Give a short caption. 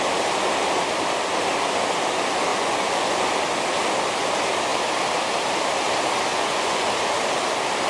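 Jion Falls waterfall: water falling and crashing into whitewater, a steady, even rush that does not change.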